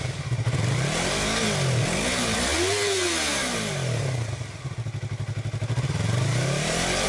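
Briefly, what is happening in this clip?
Yamaha YZF-R3's 321cc in-line twin-cylinder engine idling steadily through its stock exhaust.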